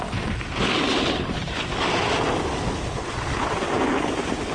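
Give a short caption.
Wind rushing over an action camera's microphone and a snowboard hissing and scraping over snow while riding downhill.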